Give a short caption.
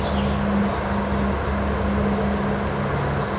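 Strong wind rushing through leafy trees, a steady rustling of leaves, with small birds chirping on and off throughout and a steady low hum underneath.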